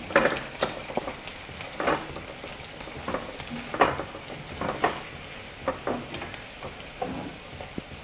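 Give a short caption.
Batata vadas deep-frying in hot oil in an iron kadhai: a steady sizzle, with irregular sharp clicks and knocks of a perforated steel slotted spoon against the pan as the vadas are turned.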